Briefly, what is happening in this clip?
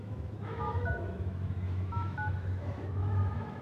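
Phone keypad tones as a number is dialed: about six short two-tone beeps, coming in quick pairs.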